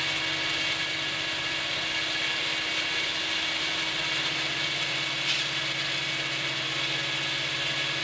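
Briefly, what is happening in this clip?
Diesel locomotive engines idling steadily, with the pitch of their low tone shifting slightly a few times.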